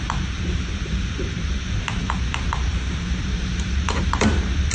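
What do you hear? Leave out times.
Light, sharp clicks and taps in four short clusters of a few each, as false nail tips and small tools are handled on a hard surface, over a steady low hum.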